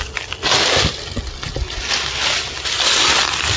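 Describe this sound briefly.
Footsteps moving through dry leaves and undergrowth.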